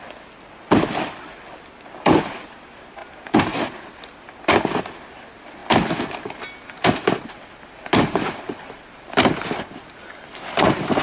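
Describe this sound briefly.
A sword striking a coffin lid again and again.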